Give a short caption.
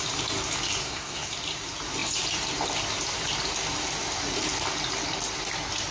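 Battered cassava sticks deep-frying in hot oil in a stainless steel frying pan.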